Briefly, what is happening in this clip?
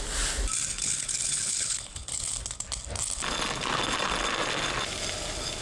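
Dry seeds and grains, among them flaxseed, poured into glass jars.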